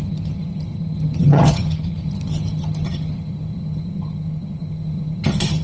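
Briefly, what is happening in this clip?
Thin foil wrapper of a Kinder Surprise chocolate egg being peeled off and crinkled in short rustles.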